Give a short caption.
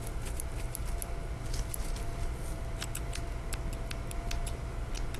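Scissors snipping in a quick, irregular run of sharp snips.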